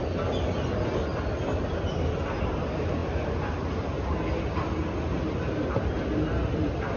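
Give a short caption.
Steady low rumbling noise with a few faint clicks.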